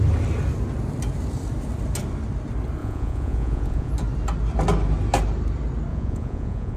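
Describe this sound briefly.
Metal tongs clicking against the steel grill grate of a charcoal oven: a few sharp clinks spread out.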